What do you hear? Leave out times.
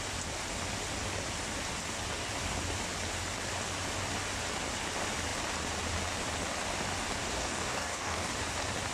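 Heavy, steady downpour of rain: an even, unbroken rush of rain on a tarpaulin roof and flooded ground, with water streaming off the roof edge.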